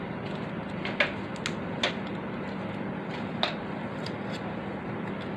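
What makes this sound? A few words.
cardboard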